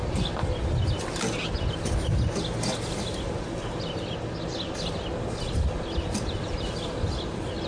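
Small clicks and knocks of hands working rubber coolant hoses and a replacement heater control valve into place in a motorhome's front engine compartment, over a steady low rumble.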